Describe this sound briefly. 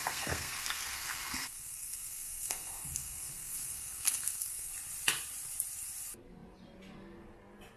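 Spice-coated fish sizzling in hot oil in a frying pan.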